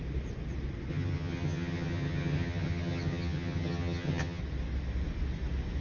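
Steady low rumble with a few faint high chirps and one sharp click about four seconds in.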